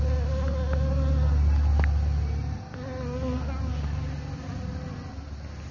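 Honeybees buzzing in flight around flowers: a wavering buzz that fades and comes back. A low rumble sits under the buzz and stops about two and a half seconds in.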